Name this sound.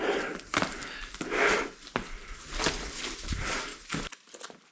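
footsteps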